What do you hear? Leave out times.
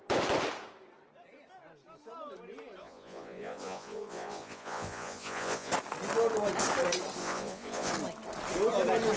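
Rifle shots at a target course. First comes a quick string of about five shots.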